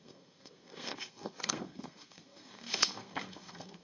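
Pages of a book being handled and turned: several short papery rustles, the loudest about three seconds in.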